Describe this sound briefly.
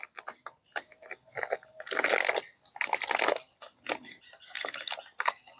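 Irregular crinkling and crunching as a packet of powdered fungicide is handled and a tablespoon of the powder is scooped out of it.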